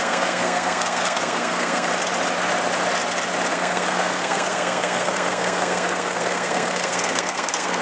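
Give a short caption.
Old tractor-driven forage harvester running at steady speed: engine and machinery make a continuous mechanical drone with a constant hum. The drone eases off slightly a couple of times.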